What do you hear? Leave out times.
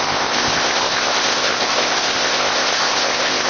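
Heavy rain falling steadily on a wet surface, a dense, even hiss of countless drops with no let-up.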